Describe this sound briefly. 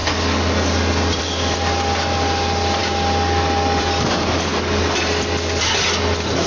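Factory machinery on a steel gas-cylinder production line running with a steady hum, a whine that comes and goes a few times, and scattered knocks and clatter of metal parts.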